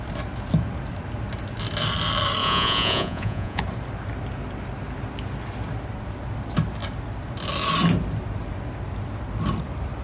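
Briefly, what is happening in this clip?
Kitchen knife scraping across a cutting board and a conger eel fillet.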